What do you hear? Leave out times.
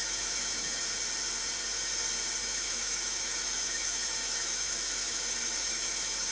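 Manurhin KMX 326 Swiss-type CNC lathe running: a steady high-pitched whine over hiss.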